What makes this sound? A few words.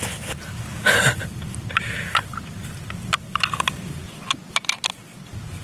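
cartridges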